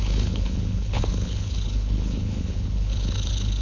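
Domestic cat purring steadily close to the microphone, with a light click about a second in.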